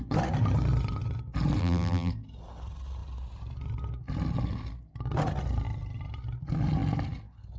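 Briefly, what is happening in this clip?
Lion roaring.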